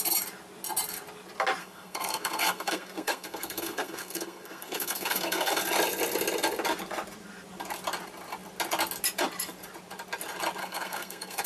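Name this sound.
metal parts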